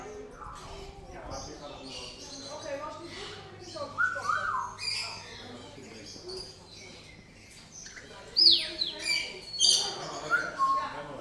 Bird shop 4-Animals, Rijswijk.
Birds -mainly parrots- singing, whistling and talking in a bird shop.
Rijswijk, The Netherlands, 16 April 2011